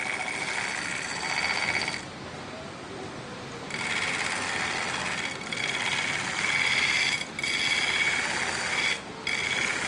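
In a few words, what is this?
belt grinder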